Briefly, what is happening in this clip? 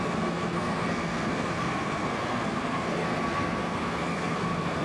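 Steady, loud din of fruit-processing plant machinery running, with a constant whine through it.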